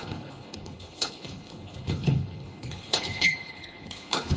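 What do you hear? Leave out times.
Badminton rally.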